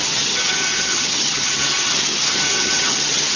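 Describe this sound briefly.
Laser cutting machine cutting slits in fabric: a steady hiss of its air and exhaust blowers.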